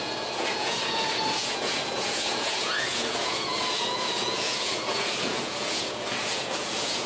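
Bristle paintbrush scrubbing paint onto a wrinkled, textured wall in quick repeated scratchy strokes, dry-brushing with little paint on the brush. A faint wavering whine sounds underneath.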